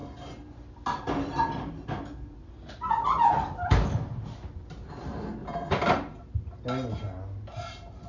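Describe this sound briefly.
Metal pots and pans clattering and clanking together as someone rummages through cookware for a bigger pan. There are several irregular bursts of clatter.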